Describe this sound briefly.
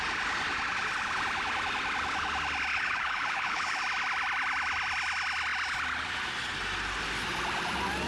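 Police car siren on a responding unmarked police car. It starts as a fast warbling yelp and switches to a rapid pulsing tone.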